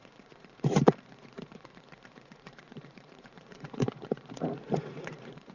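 A cat bumping and rubbing its face against the webcam, scuffing and knocking right at the microphone, with a louder bump about a second in and a cluster of knocks and rubs about four to five seconds in.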